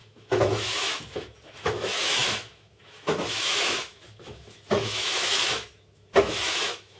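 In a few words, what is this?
broom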